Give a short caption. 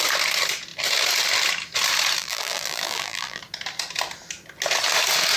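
Baking paper crinkling and rustling in a series of bursts with short pauses as it is lifted and folded over to roll up a filled bread sheet.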